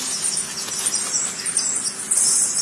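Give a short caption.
Forest background of insects and birds, with scattered clicks and scraping noises from hand work in soil and leaf litter.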